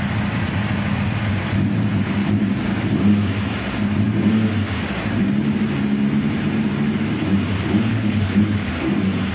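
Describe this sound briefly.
Benelli TNT 899's three-cylinder engine running steadily on the stand, with a few light rises in revs, after its cylinder head was refitted and the valve timing corrected.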